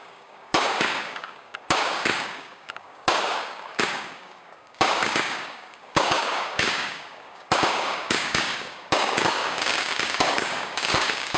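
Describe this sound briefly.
Aerial fireworks going off overhead.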